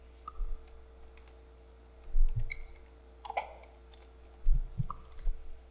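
Computer keyboard keys clicking as a short name is typed, in a few uneven bursts with dull low thumps, over a faint steady hum.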